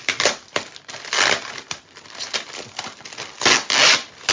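Clear plastic packaging bag crinkling and rustling as it is handled and opened, in irregular bursts, with the loudest crackles near the end.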